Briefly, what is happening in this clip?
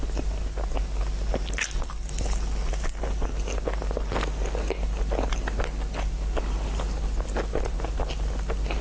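Close-miked biting and chewing of cream-filled crepe rolls, with many small crackling clicks, over a steady low hum.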